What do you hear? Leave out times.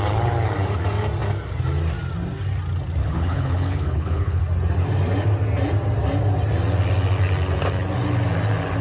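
Several demolition derby cars' engines running and revving at once, loud and continuous, their pitch rising and falling over and over.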